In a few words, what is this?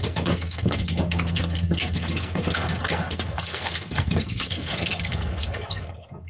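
fish flapping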